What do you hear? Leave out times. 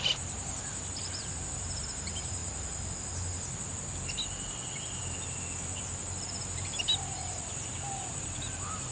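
Steady high-pitched insect trill, with short bird chirps and calls scattered over it.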